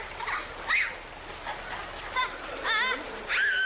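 Children squealing and laughing while splashing in pool water. High-pitched short cries come several times, with a longer held squeal near the end.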